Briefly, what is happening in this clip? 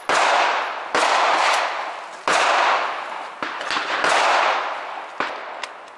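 Gunfire from an outdoor shooting range.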